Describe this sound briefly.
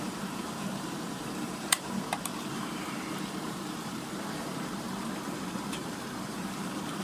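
Water swirling steadily down a whirlpool drain hole, a constant rushing with a low steady hum beneath it, broken by a few short clicks.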